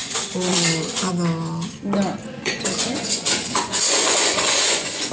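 Cutlery and china plates clinking and clattering on a restaurant table as the dishes are handled, with scattered sharp clinks and a busier clatter about three and a half to four and a half seconds in.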